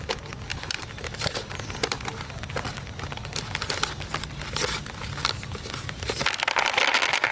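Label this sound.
rustling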